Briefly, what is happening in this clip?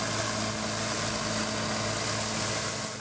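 Bizon Z056 Super combine harvester running while harvesting grain: its six-cylinder diesel engine and threshing machinery make a loud, steady hum.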